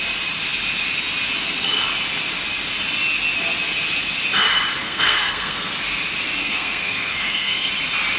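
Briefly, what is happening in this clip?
Submerged arc welding station running on a pipe turning on welding rollers: a steady high hiss with several thin whining tones from the welding equipment.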